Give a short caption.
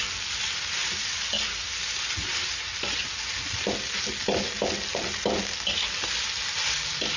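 Fried rice sizzling in a metal wok while a metal spatula stirs and scrapes through it.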